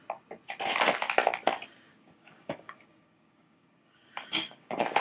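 A measuring spoon scooping canning salt out of a plastic bag, the bag crinkling loudly about a second in and again near the end, with a few light clicks between.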